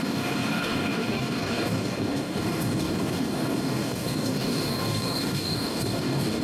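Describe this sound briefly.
ICE 3 high-speed train pulling into the station, slowing.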